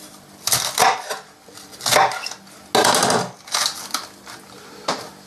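Chef's knife cutting the core out of an iceberg lettuce half on a cutting board: several separate crisp crunches and knocks, spaced unevenly about a second apart.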